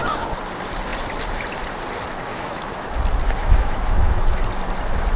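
Shallow creek water running steadily. About three seconds in, a loud low rumble joins it and grows toward the end.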